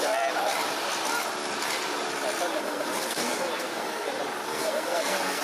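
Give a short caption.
Several people talking at once outdoors, indistinct overlapping chatter.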